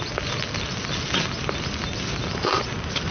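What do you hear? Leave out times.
Metal spatula scraping and clanking against a large black wok as fried rice is stirred and tossed, over a steady sizzle.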